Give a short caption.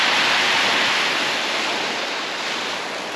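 Small waves breaking and washing over a shingle beach in a steady hiss of surf and pebbles.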